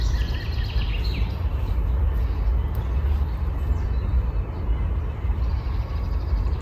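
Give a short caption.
Outdoor ambience of a low, uneven wind rumble on the microphone.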